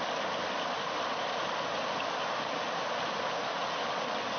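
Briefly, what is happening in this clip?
Fast floodwater rushing and churning into whitewater over the edge of a concrete slab: a loud, steady rush without breaks.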